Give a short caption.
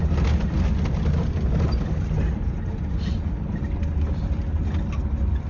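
Lada Niva driving on a rough gravel road, heard from inside the cabin: a steady low engine and road rumble with frequent small rattles and knocks.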